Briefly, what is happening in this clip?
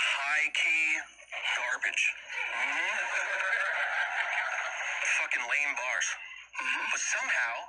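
A man's voice rapping a cappella, played back from a battle-rap recording; it sounds thin, with almost no bass.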